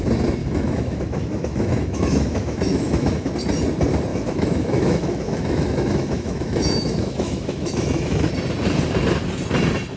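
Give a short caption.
Freight train's cars rolling past: a steady rumble of wheels on rail with repeated clicking as the wheels cross rail joints.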